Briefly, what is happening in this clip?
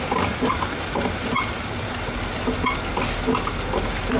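A hand working flour and hot water into a wet dough in an aluminium basin.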